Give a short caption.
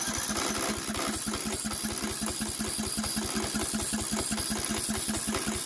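Briggs & Stratton 18 hp riding-mower engine cranked by its starter, spinning over like crazy with a fast, even pulse but never firing.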